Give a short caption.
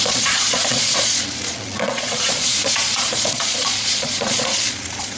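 Puntarelle (chicory shoots) sizzling in hot oil and soy sauce in a pan as they are stirred and tossed, with a few sharp knocks of the utensil against the pan. A steady low hum runs underneath.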